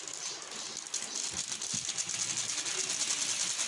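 Foil spice-mix packets crinkling and rustling as tikka masala powder is shaken out of them into a steel pot: a steady, crackly high rustle with a couple of faint knocks.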